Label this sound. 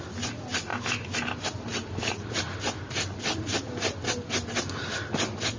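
scrub brush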